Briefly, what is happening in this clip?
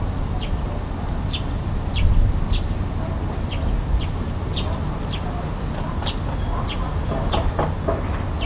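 Small birds chirping in quick, short, high calls over a low outdoor rumble.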